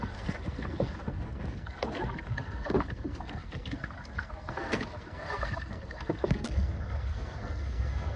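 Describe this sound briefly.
Water splashing and lapping against the hull of a small sailing trimaran under way in light wind.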